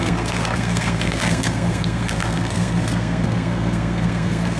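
Black plastic courier pouch crinkling and crackling in short irregular bursts as it is handled and worked open, over a steady low hum.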